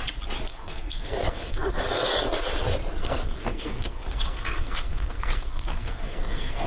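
Close-miked eating of pork knuckle: gloved hands tear the meat and skin apart, with wet chewing and lip-smacking in a run of quick clicks and smacks. A longer, denser wet noise comes about two seconds in.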